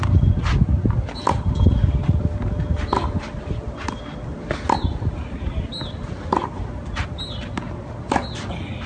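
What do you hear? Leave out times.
A tennis rally.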